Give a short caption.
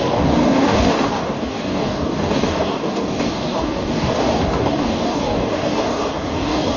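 Freight train's diesel locomotive sounding its horn, a chord of several tones.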